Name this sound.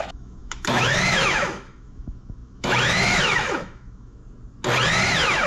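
food processor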